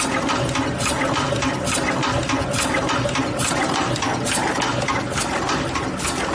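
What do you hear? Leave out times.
Automatic double-end wire crimping machine running continuously.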